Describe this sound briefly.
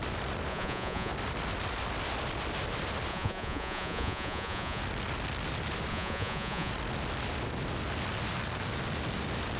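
Wind rushing over the microphone of a Honda ADV 150 scooter ridden at speed, with the scooter's single-cylinder engine running beneath it. Loud and steady throughout.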